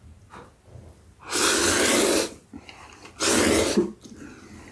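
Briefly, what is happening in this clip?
A person slurping scalding-hot instant ramyeon noodles: a string of short noisy slurps and breaths.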